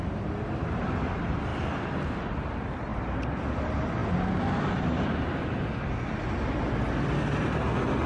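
Freeway traffic: a steady rush of tyres and engines from passing cars and trucks, swelling louder near the end as vehicles go by.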